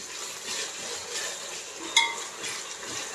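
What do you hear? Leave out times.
Perforated metal spoon stirring in a metal cooking pot, with a dozen or so sharp ringing clinks as it strikes the pot, over a steady sizzle of green leaves frying in hot oil and masala.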